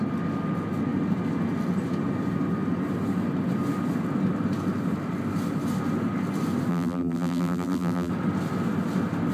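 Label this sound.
train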